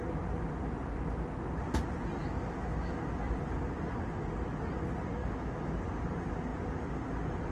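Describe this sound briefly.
Steady cabin noise of an Airbus A320neo in flight, the hum of the engines and rush of airflow heard inside the cabin, with a few faint clicks.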